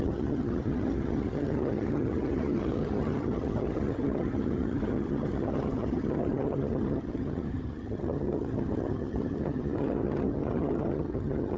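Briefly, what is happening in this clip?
Steady rumble of a moving vehicle's engine and road noise, with wind buffeting the microphone.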